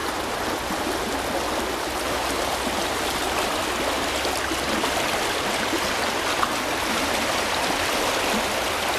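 Shallow rocky brook rushing over stones in white riffles, a steady running-water noise, with one brief click a little past halfway.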